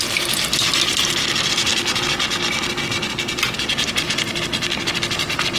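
Steady crackling sizzle of chicken cooking in a stainless steel pot on the stove as salsa verde is poured in from a glass jar, over a faint steady hum.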